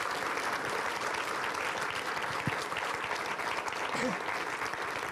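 Large audience applauding, a steady dense clapping.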